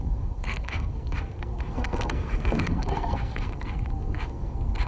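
Steady low rumble with irregular light clicks and knocks: handling and gear noise on a fishing kayak.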